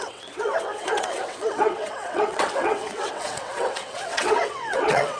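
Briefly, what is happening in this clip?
A litter of young puppies whimpering and yelping.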